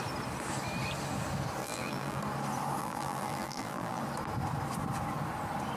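A tennis racket hits the ball on a serve with a sharp pop at the very start, then a tennis ball is bounced on the court a few times, light separate taps, ready for the next serve.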